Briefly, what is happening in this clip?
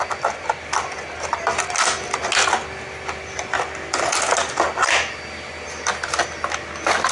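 Thin clear plastic mold crackling and clicking in an irregular run as it is flexed and pressed, and a knife tip pries out the hardened sugar discs.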